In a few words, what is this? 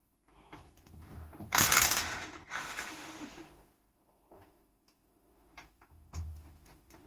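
impact wrench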